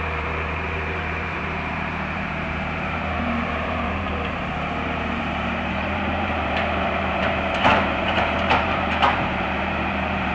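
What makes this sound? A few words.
excavator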